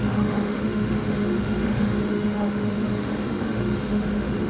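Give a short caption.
Steady mechanical hum with a constant low drone, like a car's engine and air conditioning running, heard from inside the cabin.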